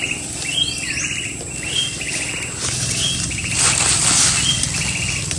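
An insect chirps in short buzzy pulses about once a second, over rustling of plants and soil as cassava roots are dug out by hand; the rustle is loudest between about three and four and a half seconds in.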